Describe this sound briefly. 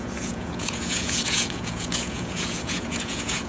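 Paper card envelopes scraping and rubbing against the thin fabric of a small zippered wallet as they are pushed in one after another: a soft rustle broken by a few sharp clicks.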